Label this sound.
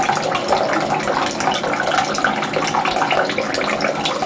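water tap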